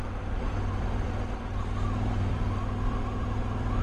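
KTM 1190 Adventure R motorcycle engine running steadily under the rider while riding, with a faint wavering whine over it in the second half.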